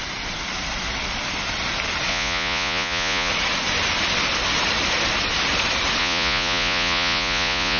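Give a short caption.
Fountain jets spraying and splashing into a stone basin.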